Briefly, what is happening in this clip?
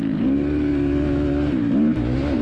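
Dirt bike engine running, its pitch rising and falling again and again with the throttle.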